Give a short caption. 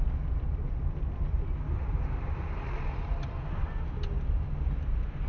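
Car cabin noise picked up by a dashcam's built-in microphone while driving in traffic: a steady low rumble of engine and tyres on the road.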